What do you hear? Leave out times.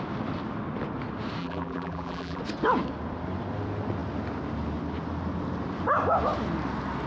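Dog barking.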